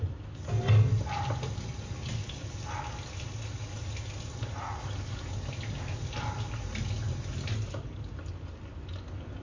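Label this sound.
water tap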